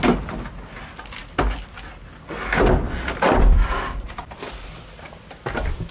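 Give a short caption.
A string of irregular knocks and scuffs, about seven in all.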